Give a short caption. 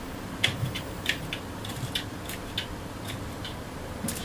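Kitchen knife slicing small red bird's eye chillies on a plastic cutting board: irregular light clicks as the blade knocks the board, a few at a time with pauses between.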